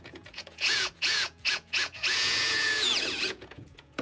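Makita cordless drill/driver run in four short bursts, then held for about a second and a half before its whine falls away as the motor spins down.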